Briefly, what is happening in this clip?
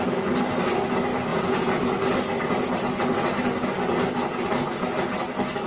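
Melt drain cleaner reacting in a bathtub drain: a steady boiling, fizzing churn in the pipe that gives off corrosive fumes and fades slowly.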